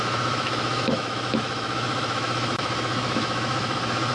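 Plastic side cover of a Polaris General UTV being pried off, with a sharp click about a second in and a smaller one just after, over a steady idling-engine hum.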